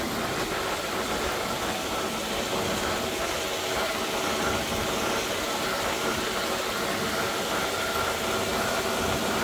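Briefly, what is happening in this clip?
Heavy road-construction machinery engine running steadily.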